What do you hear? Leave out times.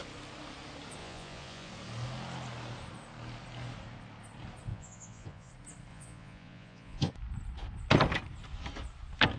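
Plastic bucket and a heavy coil of cable being handled on a plywood sawhorse table.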